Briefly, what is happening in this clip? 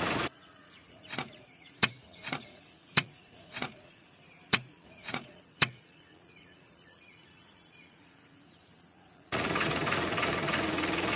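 A tractor engine idling steadily.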